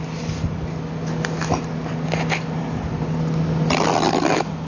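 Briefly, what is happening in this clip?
A cardboard box being opened: its packing tape cut and its flaps pulled open.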